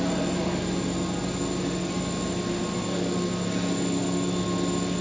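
Gondola cable car station machinery running with a steady hum and several fixed tones, heard from inside a cabin as it rolls slowly through the station beneath the drive wheel.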